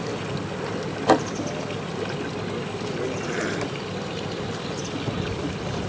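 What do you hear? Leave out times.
Outboard motors of the gathered boats running at idle, a steady low drone.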